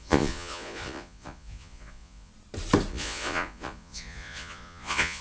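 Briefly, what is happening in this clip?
Handling noise from a clear plastic box and its packaging being moved about on a wooden table.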